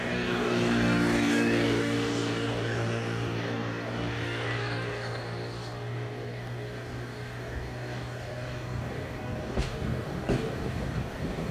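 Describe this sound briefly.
JR 213 series electric train pulling away from a station and gathering speed.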